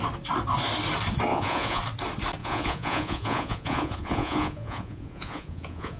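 Close-up chewing of a mouthful of cold-dressed bean sprouts: a run of crisp crunching that thins out after about four and a half seconds.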